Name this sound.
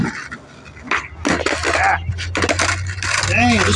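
skateboard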